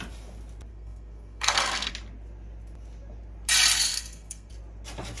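Dry dog kibble poured into food bowls in two short clattering pours, about two seconds apart, with a few more pieces rattling in near the end.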